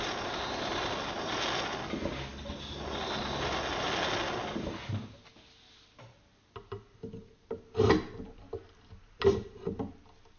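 Handheld gas blowtorch flame hissing steadily on a rusty cast-iron grinder frame, shut off about four and a half seconds in. It is followed by a scatter of metal clicks and knocks from tools against the iron, two louder knocks near the end.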